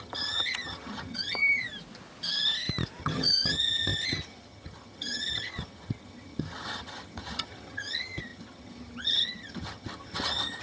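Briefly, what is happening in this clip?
Young kittens, about two and a half weeks old, mewing.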